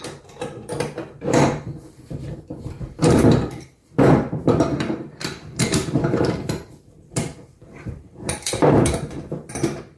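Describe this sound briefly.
Threaded stainless steel pipe fittings and adjustable spanners clinking, knocking and scraping as they are handled and tightened on a wooden bench, in irregular strokes with a few louder knocks.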